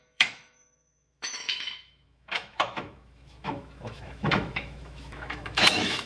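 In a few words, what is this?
hammer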